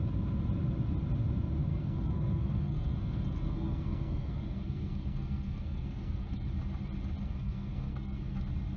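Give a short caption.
Cabin noise of a Boeing 777-300ER heard beside the wing as it slows on the runway after landing: the GE90 engines and the wheels on the runway make a loud, steady rumble that slowly dies down.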